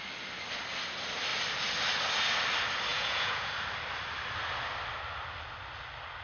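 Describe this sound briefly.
Airbus A330-300 jet airliner's engines at takeoff thrust on the takeoff roll as it passes.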